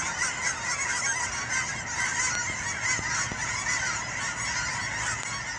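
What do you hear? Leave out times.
Large flocks of geese flying overhead, many honking at once in a dense, continuous chorus.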